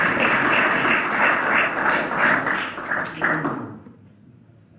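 Audience applauding, the clapping fading out about four seconds in.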